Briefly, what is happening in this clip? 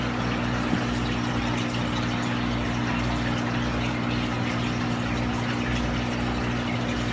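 Aquarium filter running: a steady low pump hum with water flowing and splashing in the tank.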